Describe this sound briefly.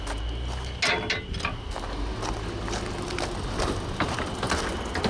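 Small forest-railway diesel locomotive's engine running as it closes in at low speed.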